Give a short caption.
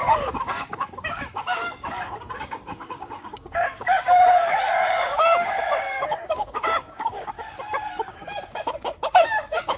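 A large flock of chickens clucking, with roosters crowing again and again; the loudest bouts of calls come in several waves. Frequent short clicks and rustles run underneath.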